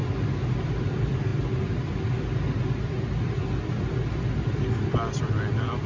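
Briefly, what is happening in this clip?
Steady low drone of a running commercial air-conditioning unit and its machinery, an even hum with constant low tones that does not change.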